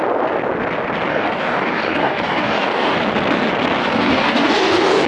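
Wind rushing over the microphone of a camera on a moving motorcycle, mixed with engine and road noise, rising to a louder rush near the end.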